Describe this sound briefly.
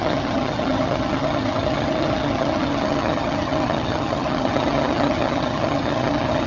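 2005 Mercedes-Benz Actros truck's diesel engine idling steadily with a constant hum, while it drives the hydraulics of its loader crane.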